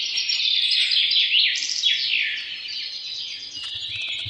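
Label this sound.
birds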